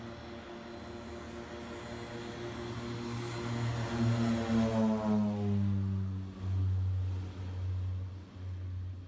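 De Havilland Canada DHC-6 Twin Otter's two turboprops at takeoff power. The propeller drone grows louder as the aircraft rolls up and lifts off close by, drops in pitch as it passes about four and a half seconds in, then fades with a pulsing beat as it climbs away.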